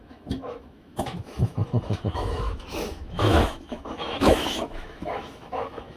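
Boxer dogs panting and snuffling as they sniff each other nose to nose, with a quick run of breaths about one and a half seconds in and two louder short noises about three and a half and four and a half seconds in.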